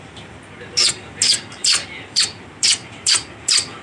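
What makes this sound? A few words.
parakeet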